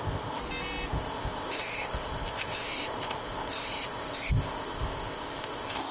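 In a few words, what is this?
quadcopter motors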